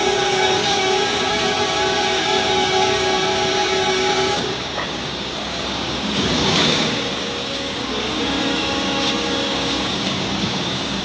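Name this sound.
injection moulding machine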